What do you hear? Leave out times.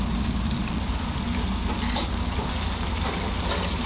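Breaded chicken deep-frying in a commercial fryer: the oil sizzles and bubbles steadily, over a constant low hum of kitchen machinery.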